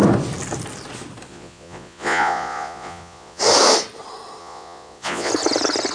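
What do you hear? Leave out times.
A man's breathy gasps and sharp exhalations after a swig from a bottle.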